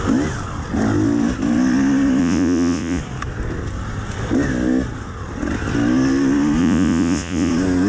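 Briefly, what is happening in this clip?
Dirt bike engine running at high speed, revving up and down repeatedly as it shifts and the throttle is rolled off and on, with a few brief drops where the throttle is closed.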